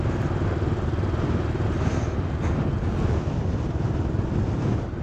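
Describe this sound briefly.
A dirt bike engine running steadily while being ridden, with wind rushing over the microphone.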